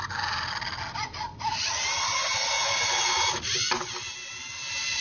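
LEGO Mindstorms EV3 servo motors whining through their plastic gears as the robot drives forward with its arm moving, stopping briefly about three and a half seconds in, then running again as it backs up. A quieter rasping noise comes first, before the motors start.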